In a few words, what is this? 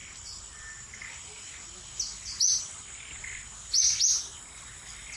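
bird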